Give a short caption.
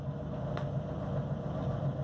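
Steady low hum of a running motor.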